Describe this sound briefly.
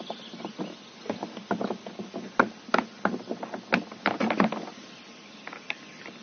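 Oars rattling and clicking as they are handled and fitted into the oarlocks of an Aqua 2800 inflatable PVC boat, in two bouts of quick knocks.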